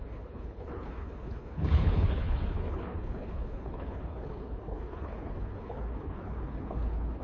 Unterbilk, Düsseldorf, Deutschland - Düsseldorf, Zollhof 11
Inside the wide, high and open, glass, steel and stone architecture. The ventilation, voices and the reverbing sounds of steps and doors in the central hall of the building.
This recording is part of the exhibition project - sonic states
This recording is part of the exhibition project - sonic states
soundmap nrw - sonic states, social ambiences, art places and topographic field recordings